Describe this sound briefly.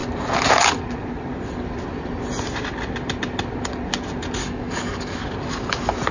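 Spiral-bound sketchbook pages being turned and handled: soft paper rustling with scattered light clicks and taps.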